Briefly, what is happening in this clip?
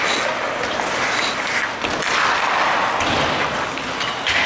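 Ice hockey skates scraping and carving the ice in repeated swells, with sharp knocks of sticks and pucks, some hitting the boards.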